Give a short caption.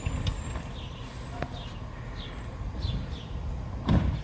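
Labrie Expert 2000 side-loading garbage truck running steadily while its automated arm lifts and empties curbside compost bins.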